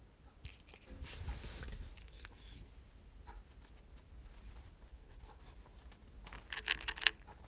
Sound effects > Animals
Cat eating dry-food (croquettes)
Subject : A elderly female Cat called "minette" eating dry catfood. Date YMD : 2025 04 22 Location : Gergueil France Hardware : Tascam FR-AV2 Rode NT5 handheld. Weather : Processing : Trimmed and Normalized in Audacity. a HPF might have been applied.
Cat, croquettes, dryfood, eating, elderly, female, food, FR-AV2, NT5, Rode, Tasam